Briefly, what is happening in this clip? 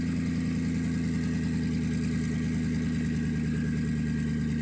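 Koenigsegg Regera's twin-turbo V8 idling steadily.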